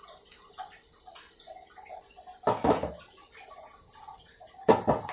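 Large aluminium cooking pot being shaken and set back on the stove, with two clunks of metal against the burner about two seconds apart. Under them, a faint patter of bubbling from the simmering chicken.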